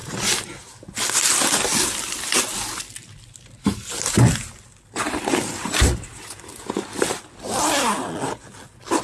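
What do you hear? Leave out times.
Zippers on a camouflage fabric crossbow case being pulled open in a series of short, uneven runs, with the fabric rustling as the compartments are handled.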